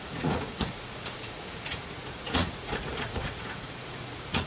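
Irregular small clicks and taps from a small plastic cable connector and a hand tool being handled on a cutting mat. The two loudest come about halfway and just before the end, over a faint low hum.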